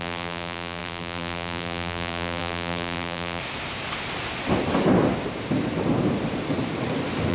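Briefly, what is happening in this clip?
Thunderstorm: heavy rain and strong wind hiss steadily.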